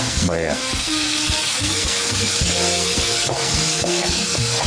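Diced bacon frying in olive oil in a pan on a gas burner, sizzling steadily. Scattered sharp knocks of a chef's knife chopping chili on a wooden cutting board come through over the sizzle.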